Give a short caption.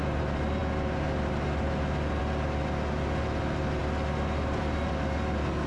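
The six-cylinder Perkins 6.354 diesel of a 1964 Chamberlain Countryman 6 tractor runs steadily under load, pulling an air seeder with its tines in the ground. It is heard from the driver's seat in the cab, with a deep, even drone.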